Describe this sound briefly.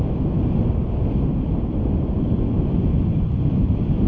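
Loud, steady wind rumbling over the microphone of a camera on a paraglider in flight, from the rush of air past the pilot's harness and risers.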